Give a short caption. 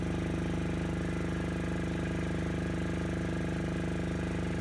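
A KHD (Deutz) F1L 210 D single-cylinder air-cooled diesel runs steadily, driving a military generator set.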